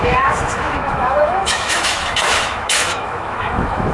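Indistinct voices talking, with three short loud hissing bursts in the middle of the clip over a steady low rumble.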